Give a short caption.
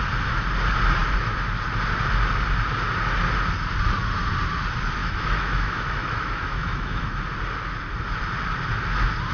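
Motorcycle running at road speed, with a steady rush of wind over the microphone.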